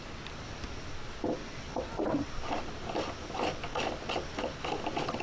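A brass murukku press being put together by hand. From about one and a half seconds in comes a quick run of small clicks and scrapes as the top is fitted and screwed onto the cylinder.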